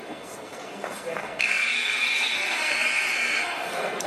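Gym scoreboard buzzer sounding one steady, loud blast of about two seconds, starting about one and a half seconds in and cutting off abruptly. Crowd voices are heard under it and before it.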